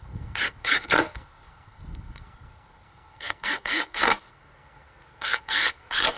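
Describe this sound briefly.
Cordless impact driver driving screws through a steel strap hinge into a shutter.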